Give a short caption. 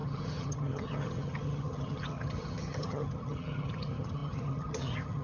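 Spatula stirring raw beef cubes through thick, wet spice paste in a non-stick pan: soft squelching and scraping with small clicks, over a steady low hum.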